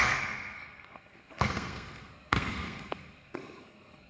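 Basketball dribbled on a hardwood gym floor: four bounces about a second apart, the first the loudest, each echoing in the large hall.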